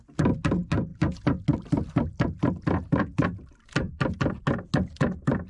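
Rapid, even knocks of a knife beating a bigfin reef squid (pusit lumot) against a wooden paddle blade, about four strikes a second. The tough squid is being pounded soft for use as fishing bait.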